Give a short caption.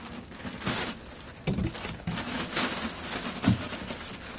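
Plastic packing bag crinkling and rustling as it is pulled off a boxed machine.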